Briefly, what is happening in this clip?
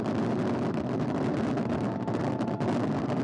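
Fireworks display heard as a steady, dense rumble of many overlapping shell bursts and crackling, with no single bang standing out.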